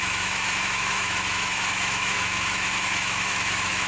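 The small wooden fishing boat's engine runs steadily while under way, with the rush of wind and water passing the hull.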